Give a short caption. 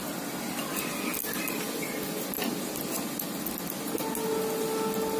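Two strands of thin copper winding wire being wound by hand onto an electric blower motor's stator: irregular light clicks and scrapes of the wire against the stator.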